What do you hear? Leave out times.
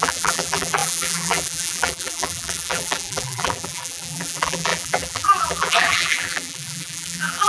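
Egg fried rice with diced carrot sizzling in a frying pan while a plastic spatula stirs and scrapes it: a steady hiss broken by many short scraping strokes against the pan.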